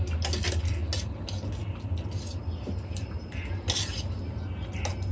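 A metal fork clinking and scraping on a steel plate while noodles are chewed, in scattered sharp clicks over a steady low hum.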